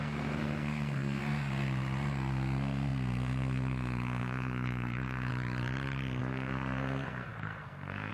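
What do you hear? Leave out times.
Single-cylinder enduro dirt bike engines running and revving under throttle.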